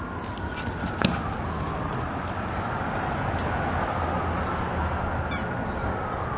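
A distant siren wailing, its pitch sliding slowly up and down over several seconds. A single sharp click cuts in a little over half a second in.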